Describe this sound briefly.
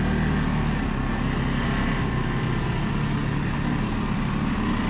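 ATV engine running steadily while being ridden off-road, its note shifting up and down a little as the throttle changes.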